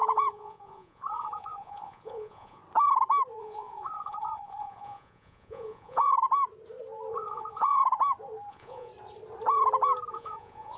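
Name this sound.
zebra dove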